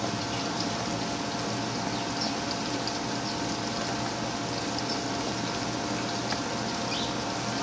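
Steady background hiss with a faint constant hum under it, and a few faint, short high chirps about two and seven seconds in.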